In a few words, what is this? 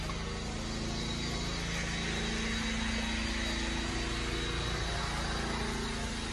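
carpet extractor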